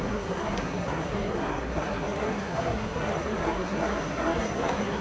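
Air fryer running: a steady fan whir with a faint constant hum, mid-way through cooking.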